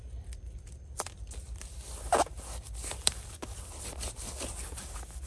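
Palms pressing and rubbing 6-inch white vapor barrier seam tape onto plastic-faced insulation: irregular crinkling and scraping of the plastic, with a sharper crackle about two and a half seconds in. A steady low rumble runs underneath.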